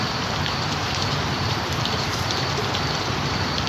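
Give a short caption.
Steady rain falling, a continuous hiss with scattered sharp drips ticking through it.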